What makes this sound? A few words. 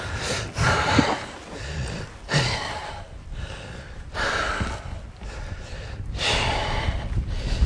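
breathing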